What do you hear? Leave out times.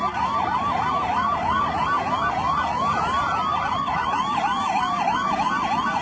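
Emergency vehicle sirens sounding together.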